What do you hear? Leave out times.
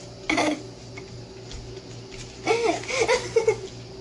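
Giggling and laughter in several short bursts, over a faint steady hum.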